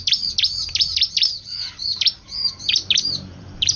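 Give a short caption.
Bar-winged prinia (ciblek) singing.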